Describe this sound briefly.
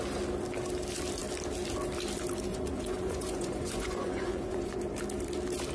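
Hands squeezing and kneading wet gym chalk paste in water, with repeated wet squelches and sharp crackles. A steady low hum from a washing machine runs underneath.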